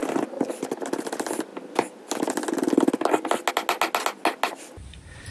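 Wooden stirring stick working through thick non-drip gloss paint in a metal tin, scraping against the tin's sides, with a quick run of sharper knocks a little past halfway before the stirring stops about four and a half seconds in.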